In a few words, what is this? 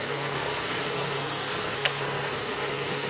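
machinery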